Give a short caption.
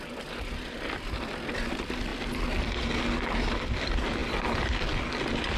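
Mountain bike being ridden along a dirt trail: tyre and drivetrain noise with scattered rattles and clicks, and wind rumbling on the microphone.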